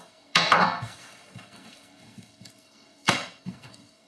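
Large kitchen knife knocking against a wooden chopping board while raw chicken breast is diced: a few irregular sharp knocks, two of them loud.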